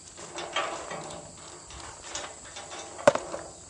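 Small metal handling noises as a tested A325 bolt and its nut are worked loose by hand and taken out of a Skidmore bolt tension calibrator. There is one sharp metal clink a little over three seconds in, followed by a few light ticks.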